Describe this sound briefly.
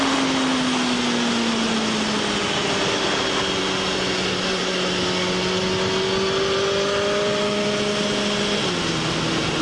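Suzuki GSX-R motorcycle engine running on the road under heavy wind rush.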